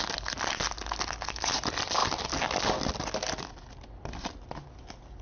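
Foil wrapper of a trading card pack crinkling and tearing as it is ripped open, for about four seconds, then a few light ticks as the cards are handled.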